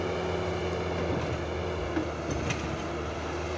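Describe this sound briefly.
Electric motors and gearboxes of a Huina 1550 remote-control toy excavator whining steadily, shifting in pitch as it works the sand.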